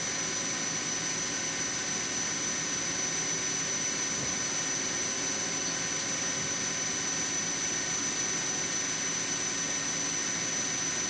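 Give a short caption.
Mori Seiki SL-3H CNC lathe spindle running in high gear at about 1500 RPM, a steady mechanical sound with a high whine.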